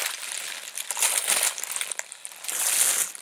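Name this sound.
foil balloon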